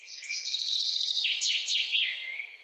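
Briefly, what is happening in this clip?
Songbirds singing.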